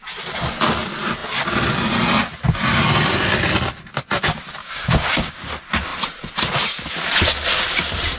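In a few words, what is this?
mats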